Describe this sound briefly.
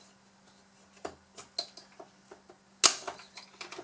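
Hard plastic parts of a Bruder CAT D11 toy bulldozer clicking as snap-fit mushroom-head pegs and latches are levered loose by hand.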